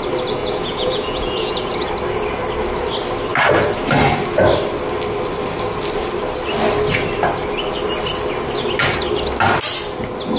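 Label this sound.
spoon on pot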